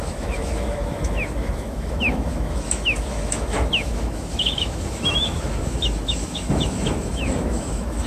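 Small birds chirping: a string of short, down-sweeping notes, then quicker, higher chirps in the second half, over a steady low rumble from a long freight train rolling across a girder rail bridge.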